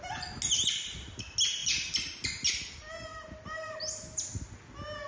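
Baby macaque giving a run of short, high-pitched squeals and chirps, one after another: the distress calls of an upset infant monkey.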